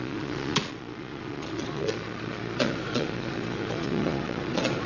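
A main circuit breaker in the breaker panel snaps on with one sharp click about a second in, back-feeding the house. Under it runs the steady hum of a Generac 5939 5500-watt gasoline generator, and a few lighter knocks follow.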